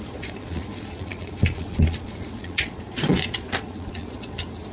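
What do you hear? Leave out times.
Irregular metallic clicks, taps and clinks of hand tools and small parts being handled while an air compressor's crankcase is taken apart, with a few louder knocks in clusters, over a steady low hum.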